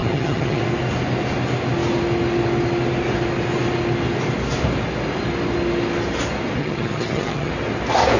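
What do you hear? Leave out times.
Steady low mechanical hum of a room.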